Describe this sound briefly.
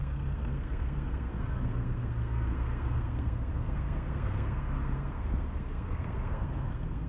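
City road traffic.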